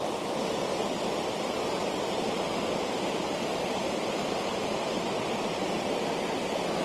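Mountain creek running over rocks: a steady rush of flowing water that comes up about a third of half a second in.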